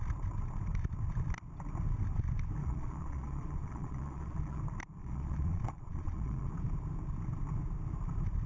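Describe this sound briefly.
Wind noise buffeting an action camera's microphone while a mountain bike is ridden along a dirt road, with tyre rumble and a few sharp knocks from bumps.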